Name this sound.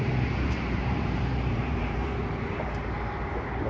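road traffic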